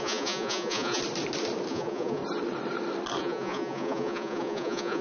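Small hard candies clicking as they are dropped one after another into a toy candy dispenser. A quick run of clicks comes in the first second or two, then a few single clicks.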